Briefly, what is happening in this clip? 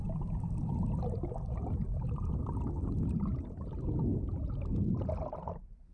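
Muffled underwater rushing and gurgling of the sea heard through a submerged camera, dull with little treble.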